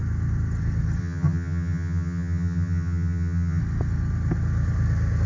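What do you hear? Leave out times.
Carburetted Nissan VG30 3.0-litre V6, fitted with rebuilt VG30E heads and new head gaskets, idling steadily and smoothly.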